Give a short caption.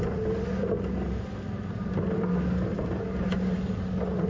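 Tractor engine and a tow-behind lime spreader running steadily while spreading lime, a constant drone at one even pitch.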